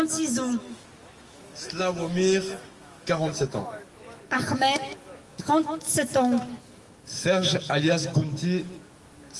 Place de l'Albertine, Bruxelles, Belgique - Reading the names of the 76 homeless people who died on the street in 2021
A tree was planted 12 years ago to honor the homeless who died on the streets.
Un arbre a été planté il y a 12 ans pour rendre hommage aux morts de la rue.
Chaque année la liste de tous ceux qui sont morts dans la rue est lue ici.
Tech Note : Olympus LS5 internal microphones.
Région de Bruxelles-Capitale - Brussels Hoofdstedelijk Gewest, België / Belgique / Belgien, 25 May, 14:06